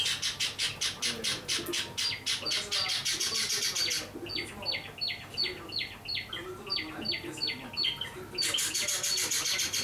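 Java sparrow chick, about a month old, calling. A fast run of sharp chips lasts about four seconds. Then come separate downward-sliding notes, two or three a second, and then another fast run of chips.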